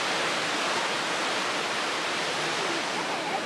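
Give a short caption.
Waterfall and its cascading stream rushing steadily, an even hiss of falling water.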